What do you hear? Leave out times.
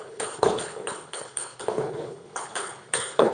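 Table tennis serving practice with 40 mm balls: sharp clicks of the paddle striking the ball and the ball bouncing on the table, repeated over and over. Between serves come short runs of quick ticks as the balls bounce and roll back.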